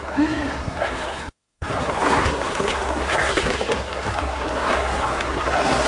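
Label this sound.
water splashing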